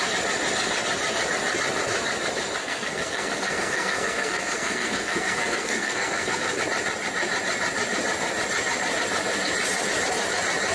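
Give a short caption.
Twin WDM3A ALCO diesel locomotives working hard as the train pulls away, their engines chugging steadily under load.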